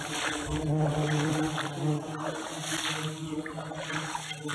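Footsteps swishing through tall shoreline grass, under a steady low droning hum with several overtones that dips briefly about two seconds in.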